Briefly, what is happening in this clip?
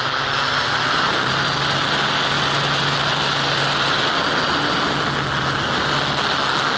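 FPV aircraft's motor and propeller running steadily, heard from the onboard camera as a hum with rushing wind.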